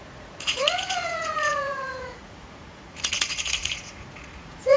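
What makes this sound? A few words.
baby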